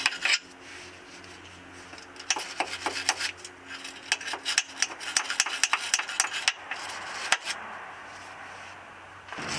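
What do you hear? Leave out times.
Stiff bristle brush scrubbed back and forth over dirty steel suspension parts, rapid repeated scratching strokes as the mounting area is cleaned of dirt.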